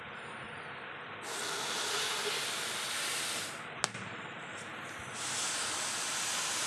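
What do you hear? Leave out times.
Breath blown by mouth into a latex balloon as it inflates: several long, airy puffs of rushing air with short pauses between them.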